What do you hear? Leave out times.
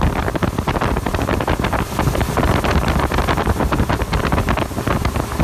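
Twin Yamaha 250 outboard motors running at speed, a steady low drone.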